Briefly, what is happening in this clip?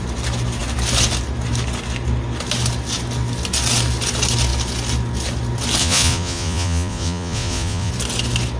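Dry leaf litter rustling, with a few sharp clicks scattered through.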